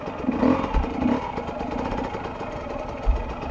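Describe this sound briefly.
Enduro dirt bike engine running at low revs over a rocky trail.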